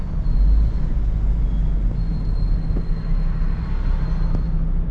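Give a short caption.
Inside the cab of a MAN TGX truck driving slowly along a narrow road.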